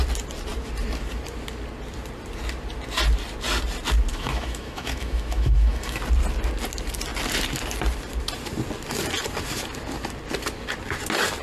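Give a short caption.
A knife cutting through packing tape and a taped paperboard Priority Mail flat rate envelope, with tearing and crinkling of paper and tape.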